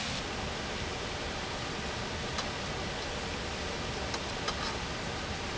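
Steady frying hiss of catfish fillets cooking in butter in a pan on a turned-down stove burner, with a couple of light clicks of a utensil against the pan.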